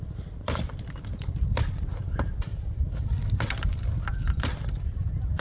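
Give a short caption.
A hammer striking stone, sharp single blows.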